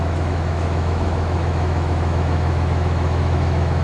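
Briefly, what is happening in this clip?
A steady, loud low machine hum.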